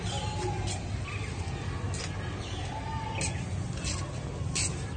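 Outdoor background on an open terrace: a steady low hum, with short high chirps of small birds scattered through it and a few faint distant voices.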